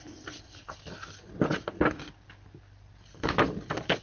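Paper rustling and crackling as loose printed sheets and card are shuffled and handled by hand, in two short spells, the second a little after three seconds in.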